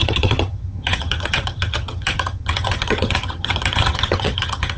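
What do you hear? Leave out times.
Steady two-handed typing on a Cherry MX Board 2.0S mechanical keyboard with Cherry MX Red linear switches.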